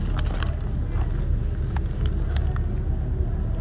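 A small wallet-style coin purse being handled and worked open: a few light, separate clicks over a steady low rumble.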